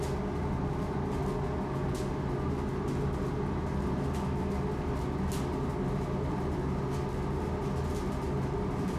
Avram Iancu Square, Cluj-Napoca, Rumänien - Cluj, orthodox cathedral, candel room
Inside the orthodox church in a narrrow cave like hallway, with candels in waterbassins. The sounds of the candles and a permanent ventilation hum.
international city scapes - topographic field recordings and social ambiences